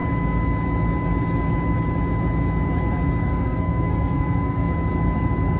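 Airliner cabin noise during the climb after takeoff: a loud, steady low rumble of the engines and rushing air, with a steady high-pitched whine over it.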